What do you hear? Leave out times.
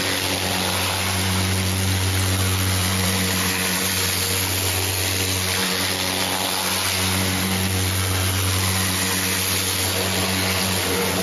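Electric pressure washer running, its motor humming steadily under the hiss of the water jet blasting an alloy wheel and tyre.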